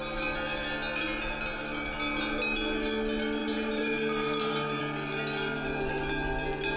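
Cowbells on a small herd of grazing cows ringing together in a continuous metallic jangle of many overlapping tones.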